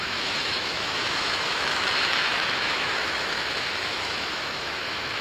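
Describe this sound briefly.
RS-25 liquid-hydrogen/liquid-oxygen rocket engine firing steadily in a hot-fire test: a loud, continuous rushing noise with no distinct tones.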